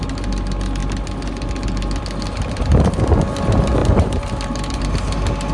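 Compact tractor engine running steadily while pulling a planter, with a fast clatter of ticks throughout and a few louder knocks about two and a half to three and a half seconds in.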